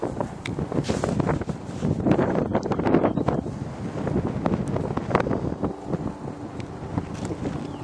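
Wind buffeting the camera microphone: an uneven low rush with many short crackles as the gusts hit.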